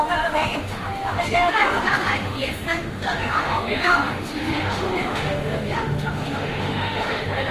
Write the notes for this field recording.
Walking through the market, Traffic sound